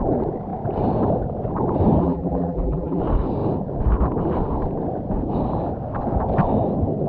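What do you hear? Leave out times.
Rushing water and wind rumble on a surfer's waterproof action camera at board level.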